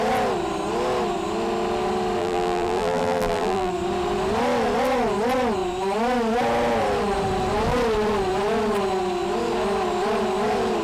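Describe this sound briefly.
Brushless motors and propellers of an FPV racing quadcopter, heard through its onboard camera: a loud buzzing whine whose pitch wavers up and down constantly with the throttle.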